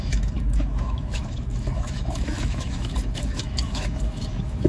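Wet chewing and lip smacks of people eating sauced chicken wings close to the microphone: a string of small irregular clicks over a low steady rumble.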